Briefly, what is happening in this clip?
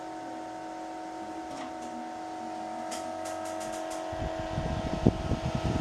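Small electric cooling fan in a 20 W TV transmitter running with a steady hum of several tones.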